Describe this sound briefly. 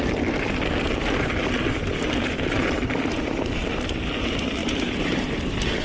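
Mountain bike being ridden along a trail: steady wind rush on the microphone mixed with the tyres rolling over the rough ground.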